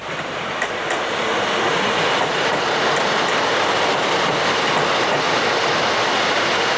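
A train running on the rails close by: a loud, steady rumble of wheels with irregular clicks from the rail joints. It starts suddenly just after the start.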